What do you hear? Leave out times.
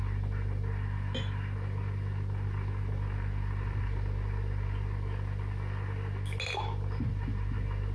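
Beer poured from a glass bottle into a tilted glass beer mug, with a few short clinks of glass on glass, over a steady low hum.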